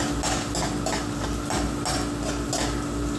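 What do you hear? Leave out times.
A metal spatula scraping and clicking against a wok as food is stirred and fried.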